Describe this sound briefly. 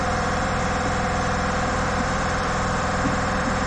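Air compressor running in the workshop: a steady, unbroken machine drone with a couple of constant tones over a fast even low pulsing.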